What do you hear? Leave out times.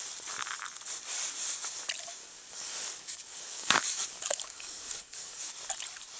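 Small roach and bream being released by hand back down an ice-fishing hole: light splashes and sloshing of water in the hole, with crunching of snow and ice and irregular sharp clicks and knocks.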